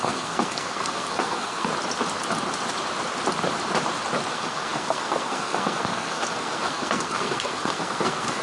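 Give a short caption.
Heavy rain falling steadily on a fabric umbrella overhead, with frequent sharp ticks of single drops striking close by.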